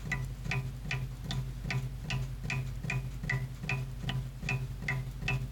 Sound effects > Objects / House appliances
Continuos rhythmic water drop
This was a water drop in my sink, it made a curious rhythmic sound so I recorded it.